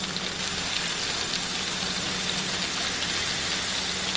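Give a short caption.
Steady rain falling in a thunderstorm.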